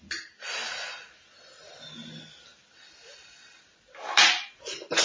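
Close-miked breathing and mouth sounds of someone eating pounded yam with ogbono soup by hand: a long breathy intake of air about half a second in, a short soft low hum midway, and two sharp, loud breathy bursts near the end.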